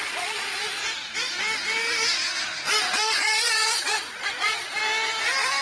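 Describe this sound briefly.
High-revving nitro engine of a Losi 8IGHT 1/8-scale RC buggy, its pitch rising and falling rapidly as it accelerates and backs off through the track's corners and jumps.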